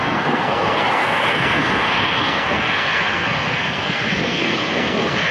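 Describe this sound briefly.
Boeing 737-800's CFM56-7B turbofan engines running at takeoff thrust as the jet accelerates down the runway and lifts off.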